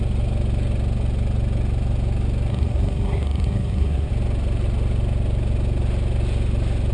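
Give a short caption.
Exhaust note of a 90 Series Toyota Prado's 3.0 L 1KZ-TE turbo-diesel four-cylinder through a 3-inch aftermarket exhaust, heard close to the tailpipe while the vehicle moves slowly.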